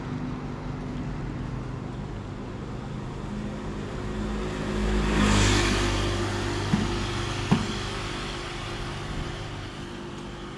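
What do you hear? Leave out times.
Road traffic.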